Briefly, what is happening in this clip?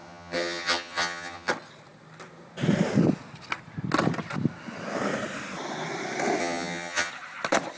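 Skateboard urethane wheels rolling on smooth concrete, broken again and again by sharp clacks of the board's tail popping and the deck landing on the concrete.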